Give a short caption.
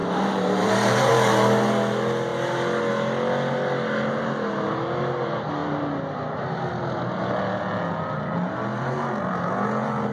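Dirt-track stock car engines running hard around an oval, their pitch rising and falling as they go through the turns and past.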